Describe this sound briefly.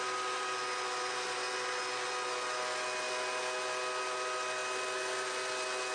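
Turbocharger on a home-built wood-fired turbo stove spinning at speed: a steady high whine of several tones.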